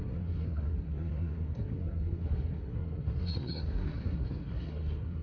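Steady low machine hum, running evenly throughout, with a brief high squeak a little past halfway.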